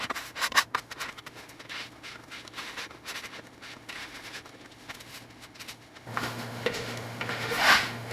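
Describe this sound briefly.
A flat metal blade scraping and smoothing wet feather-finish concrete underlayment across a countertop, in a run of short strokes with small clicks.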